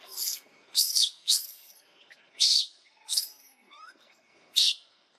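Baby long-tailed macaque giving a series of about seven short, shrill screams: distress cries while its mother handles it roughly.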